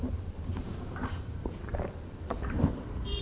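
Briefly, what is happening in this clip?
Energy drink full of soaked seeds being sucked up a long glass drinking straw: a steady low gurgle with small clicks.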